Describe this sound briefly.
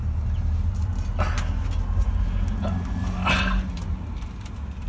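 Stone slab drain cover scraping and knocking a few times against its concrete frame as it is prised up by hand and lifted aside, over a steady low rumble.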